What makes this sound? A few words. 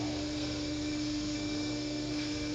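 hum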